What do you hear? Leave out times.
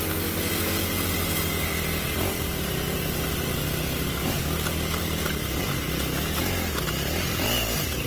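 Dirt bike engine running hard under throttle, its pitch rising and falling as it revs up and eases off through the ride.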